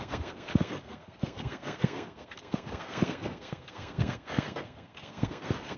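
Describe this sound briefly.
Wind buffeting a phone microphone: a constant rush broken by irregular low thumps.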